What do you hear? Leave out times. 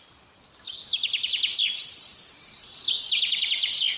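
A small songbird singing.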